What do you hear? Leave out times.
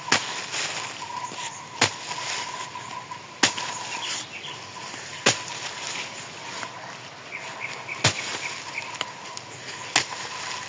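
A homemade hole punch, a serrated metal tube on a pole, is driven down through taut plastic mulch into the soil, and each hole is cut with a sharp crack.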